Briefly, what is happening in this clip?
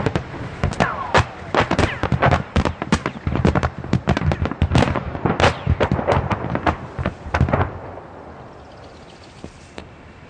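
Blast of a very large explosion, about 100 tonnes of explosive.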